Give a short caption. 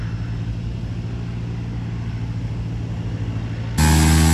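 Cessna 208B Grand Caravan's Pratt & Whitney PT6A turboprop running at idle with the propeller turning: a steady engine hum.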